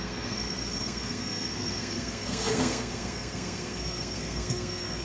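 Steady low room hum with a faint constant high whine, with a soft brushing rustle about two and a half seconds in and a light tick near the end as small brass engine parts are handled over a cloth rag.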